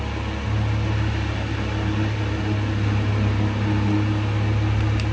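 Electric fans running close by: a steady hum with a low drone that gets louder about half a second in.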